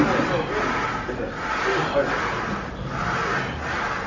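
Rasping noise swelling and fading about every second and a half, in time with the reps of an incline Smith machine press.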